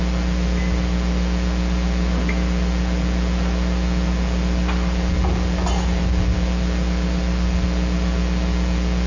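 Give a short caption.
Steady electrical mains hum and hiss from the sound system.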